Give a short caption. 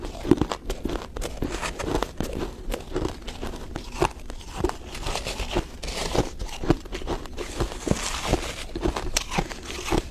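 Close-miked chewing of a mouthful of crumbly frozen ice, a dense, unbroken run of small crunches and crackles.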